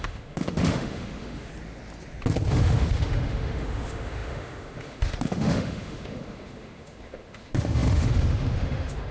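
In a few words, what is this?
fireworks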